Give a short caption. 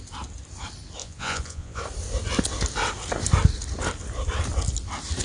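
Golden retriever panting softly, with scattered light clicks and scuffs.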